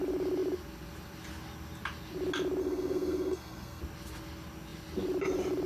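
Outgoing phone call ringback tone: three short, low, pulsing rings about 2.7 seconds apart while the call goes unanswered. A few faint clicks fall between the rings.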